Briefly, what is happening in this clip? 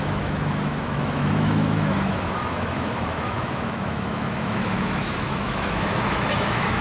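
Steady street traffic.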